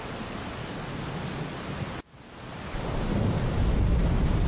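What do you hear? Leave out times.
Thunderstorm: steady rain under low rolling thunder.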